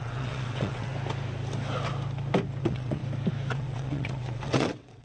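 Jeep Wrangler engine idling steadily, with scattered clicks and knocks as the driver settles into the seat, and one louder thud near the end.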